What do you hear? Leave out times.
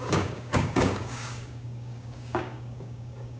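Cardboard shipping box being opened by hand: a blade slitting the packing tape.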